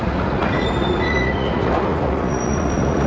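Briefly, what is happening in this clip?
Hyundai HX480L crawler excavator travelling on its steel tracks: clanking of track links with short squeaks, over a steady low rumble.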